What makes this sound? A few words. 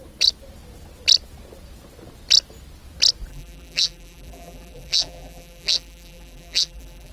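house martin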